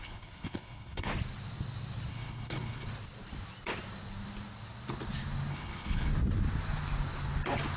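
Wooden practice sticks clacking together in sword sparring: about six sharp, separate clacks, spaced a second or more apart. A brief dull rumble comes about two-thirds of the way through, over a faint low hum.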